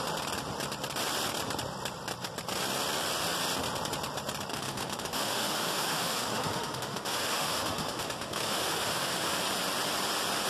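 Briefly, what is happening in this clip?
1918 Gnome nine-cylinder rotary aircraft engine running on a test stand with its propeller turning, a rapid crackling exhaust. Several times its speed falls off briefly and picks back up.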